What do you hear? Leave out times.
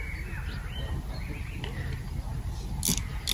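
A few short, faint mechanical clicks of fishing tackle being handled, over faint birdsong and a low outdoor rumble.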